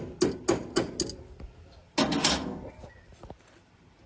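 Adjustable wrench clinking and knocking against the tractor's metal dash panel. There are about five sharp, ringing metallic knocks in the first second and a half, then two more close together a little after two seconds.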